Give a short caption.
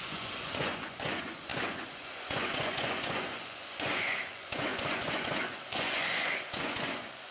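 Homemade turbojet engines on jet karts running.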